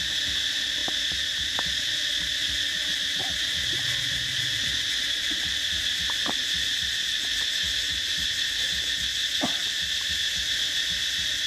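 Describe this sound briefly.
Steady, shrill chorus of insects droning without a break, with a few faint clicks.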